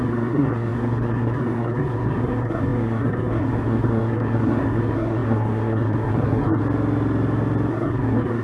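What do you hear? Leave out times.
Royal Enfield Interceptor 650's parallel-twin engine running at a fairly steady road speed under way, with road and wind noise.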